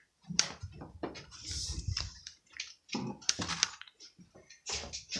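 Handling noise from a handheld camera being carried about: irregular clicks, knocks and rustles with a few low thumps.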